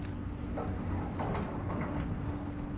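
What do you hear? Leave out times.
Garaventa-CTEC Stealth II chairlift drive terminal running.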